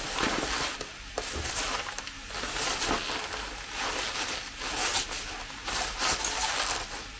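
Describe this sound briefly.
Heavy fabric rustling and swishing as a garment is handled close to a microphone, in a string of short, irregular strokes: cloth-movement foley recorded to a film scene.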